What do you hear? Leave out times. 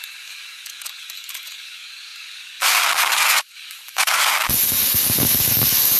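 Handheld plasma cutter working on steel plate: three short bursts of hissing with a fainter steady hiss between them.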